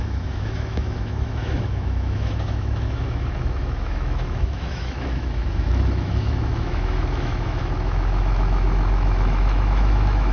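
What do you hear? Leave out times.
Hino dump truck's diesel engine running under load as the truck drives along a rough dirt track.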